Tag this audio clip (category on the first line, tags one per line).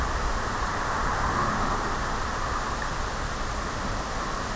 Soundscapes > Nature
phenological-recording
soundscape
alice-holt-forest
meadow
nature
natural-soundscape
raspberry-pi
field-recording